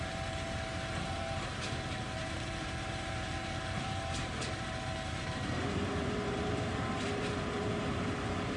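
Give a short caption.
Concrete boom pump truck running under load: a steady engine drone with a held whine.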